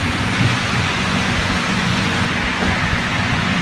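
Steady hiss of background noise with a faint low hum underneath, no distinct events.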